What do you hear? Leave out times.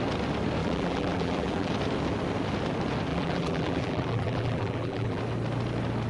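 UTV engine and drivetrain running steadily on a trail ride, with wind noise on the microphone.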